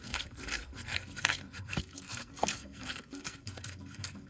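Pestle grinding green pepper in an apotoyiwa, a Ghanaian earthenware grinding bowl: a steady run of short rubbing, crushing strokes, about three a second.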